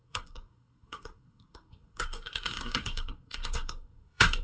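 Typing on a computer keyboard: scattered keystrokes, then a quick run of strokes in the middle, with one louder keystroke near the end.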